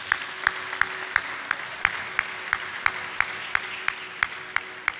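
One person clapping hands close to a podium microphone: sharp, evenly spaced claps, about three a second.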